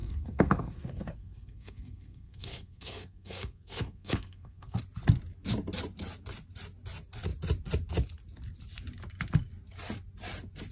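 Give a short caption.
Scraping and rubbing on a Samsung Galaxy Tab A7 tablet as it is taken apart, in fast, dense strokes broken by a few short pauses.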